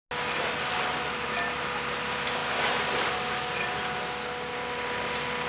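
Diesel engines of a Royal Navy Archer-class patrol boat running as it moves slowly through the harbour: a steady hum of several tones over a broad rushing noise. It starts abruptly about a third of a second in.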